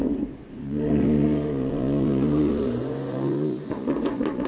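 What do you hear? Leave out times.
BMW M4 twin-turbo straight-six accelerating hard several times, its note climbing and dropping back through the gear changes. The exhaust crackles and pops when the throttle is lifted.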